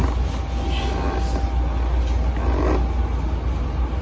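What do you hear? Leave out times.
Steady low rumble throughout.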